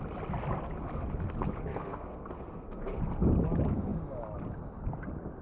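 Steady rush of wind and surf from a heavy typhoon swell, with wind buffeting the microphone.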